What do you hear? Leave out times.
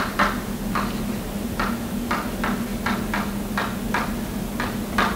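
Short, irregular tapping strokes of a lecturer writing equations on a board, about twenty in all, over a steady low room hum.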